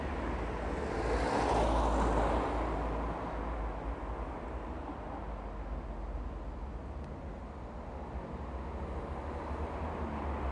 Anderlecht, Belgium - Traffic in Av Francois Malherbe
Louder traffic in this busier street. After walking past the quiet areas and gardens you definitely notice the difference here. The close cars prevent one from from hearing into the distance. Sound has closed in again.